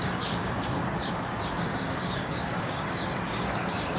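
Birds chirping in a quick, uneven series of short, high calls that sweep downward in pitch, over a faint steady hiss of outdoor background noise.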